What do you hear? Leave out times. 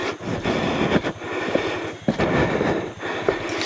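Motorcycle jolting over a rough dirt track: a continuous mechanical clatter with irregular knocks, rattles and scrapes.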